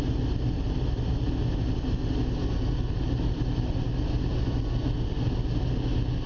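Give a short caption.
Combine harvesting corn, heard from inside the cab: a steady engine and machine drone.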